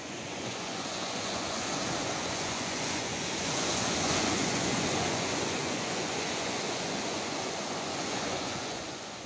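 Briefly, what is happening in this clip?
Sea surf breaking and washing up the shore, the rushing noise swelling and fading with the waves.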